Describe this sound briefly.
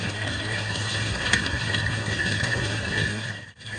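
Metal lathe running with a tractor wheel's steel centre disc spinning in the chuck, the cutting tool turning the steel.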